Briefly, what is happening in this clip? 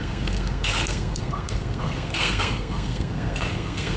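Small hard parts being handled by hand: scattered light clicks, taps and short scrapes as a cylindrical lithium battery cell and small plastic pieces are turned over and fitted.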